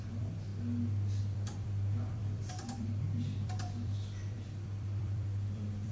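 Panasonic inverter microwave oven running with a steady low hum, with a few sharp ticks around the middle.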